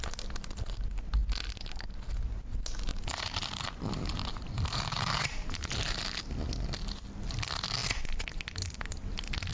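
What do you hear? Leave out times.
Honeycomb-textured slime being pressed, peeled and cut with scissors, giving dense, irregular crackling and crunching.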